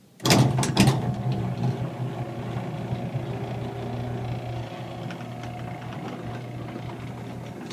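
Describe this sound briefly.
LiftMaster 1280-chassis belt-drive garage door opener closing the door.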